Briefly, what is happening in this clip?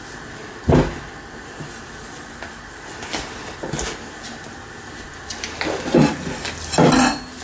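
Scattered sharp knocks and clatters on a stainless steel sink draining board as a rabbit carcass is handled and turned during skinning, about a dozen in all.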